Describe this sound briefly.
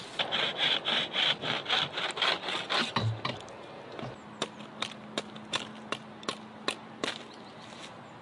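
A knife cutting into dry wood: a burst of quick sawing strokes.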